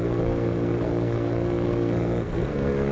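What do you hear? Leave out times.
Motorcycle engine heard from the rider's seat, pulling away and accelerating up through the gears.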